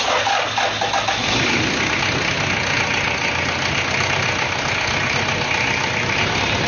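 Toyota 1KZ-TE four-cylinder turbo-diesel engine cranking for about a second and a half, then catching and idling steadily after a fuel filter change and priming of the fuel system.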